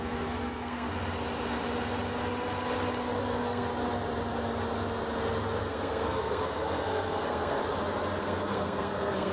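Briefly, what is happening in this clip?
Diesel engines of heavily loaded logging trucks running steadily on a dirt road, their pitch shifting a few times through the stretch.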